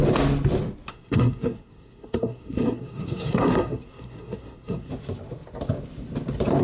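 PVC pipes and fittings of a cat-perch frame being handled, pushed together and knocked against a wooden workbench: irregular knocks and clatters, a few louder than the rest.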